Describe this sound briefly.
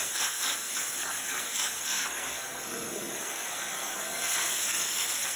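Pet force dryer blowing a steady rush of air through its hose onto a wet Portuguese water dog's curly coat, blasting the bath water out.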